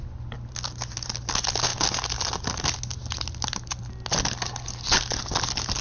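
Foil trading-card pack crinkling as it is picked up and handled, the crackle growing louder about four and a half seconds in as the wrapper is worked open.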